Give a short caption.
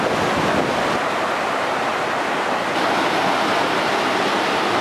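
Waterfall rushing: a loud, steady sound of falling water.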